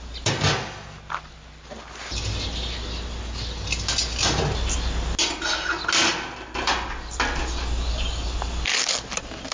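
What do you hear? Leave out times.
Unpacking noise: rustling of a fabric carry bag and a cardboard box, with scattered knocks and light clicks as a canvas roll of stainless-steel grill tools is handled.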